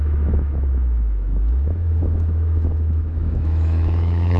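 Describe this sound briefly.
Mini John Cooper Works R56 with a Scorpion decat downpipe, its turbocharged four-cylinder exhaust rising in pitch through several hard accelerations. Each one is cut off abruptly by a gear change or lift-off, with crackles between pulls. Heavy wind rumble on the microphone underneath.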